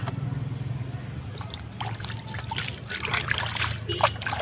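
Hands splashing and sloshing a small plastic ball in a basin of soapy water, with the splashes starting about one and a half seconds in, over a low steady hum.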